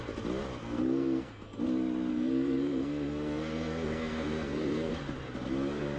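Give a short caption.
Dirt bike engine revving up and down over and over as the throttle is opened and eased off.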